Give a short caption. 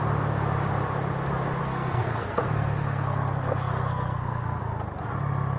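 Single-cylinder 125cc four-stroke motorcycle engine, a copy of the Suzuki GN125 engine, running steadily under way.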